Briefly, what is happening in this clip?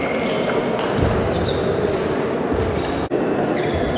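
Table tennis balls struck by bats and bouncing on tables: irregular sharp ticks, each with a short high ring, over the steady murmur of a large sports hall.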